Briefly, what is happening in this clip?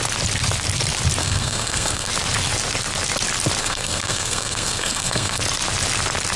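Fire crackling.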